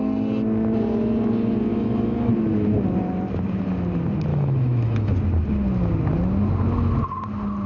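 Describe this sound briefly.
Citroën Saxo VTS's 1.6-litre four-cylinder engine heard from inside the cabin, driven hard on track: loud and steady, with the revs dropping and climbing again several times as gears are changed.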